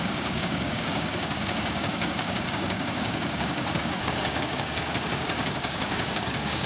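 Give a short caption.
Tractor-mounted Standard TSC-513 combine harvester at work: the tractor's diesel engine and the threshing machinery running steadily under load as it cuts and threshes the crop.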